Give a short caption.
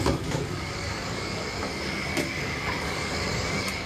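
Restaurant kitchen working sounds: clinks and knocks of metal pots, pans and utensils over a steady background noise with a high steady whine.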